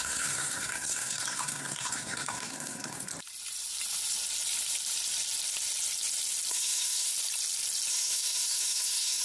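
Beaten egg sizzling in hot oil in a small steel toy wok over a paraffin burner: a steady hiss with scattered crackles. About three and a half seconds in, the sound changes abruptly to a smoother, brighter sizzle.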